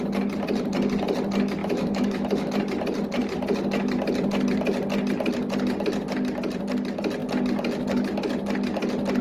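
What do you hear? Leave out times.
Box chain making machine running steadily: a rapid, even mechanical clatter from its forming tooling over a steady low hum.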